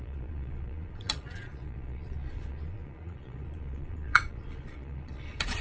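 A metal spoon clinking against a glass baking dish while fruit cocktail is spooned in: three short clinks, the second and loudest about two-thirds of the way in, over a steady low hum.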